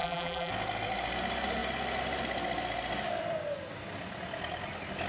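Bull HD76 backhoe loader's diesel engine and hydraulics running under load as the front loader bucket is worked at a gravel pile. A steady whining note falls away about three seconds in, the sound eases briefly, then picks up again near the end.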